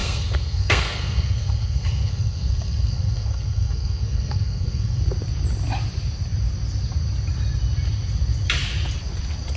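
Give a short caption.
Forest ambience: a steady high insect drone over a low rumble.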